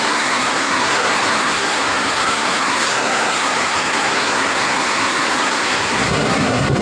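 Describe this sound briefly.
Heavy rain pouring steadily onto leaves and ground.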